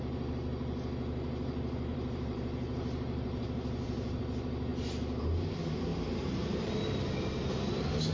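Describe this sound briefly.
Diesel engine of a 2007 New Flyer D40LFR city bus running steadily, heard from inside the passenger cabin as the bus drives.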